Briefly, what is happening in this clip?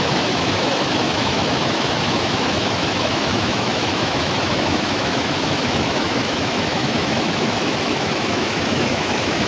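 Waterfall water rushing steadily over rock ledges.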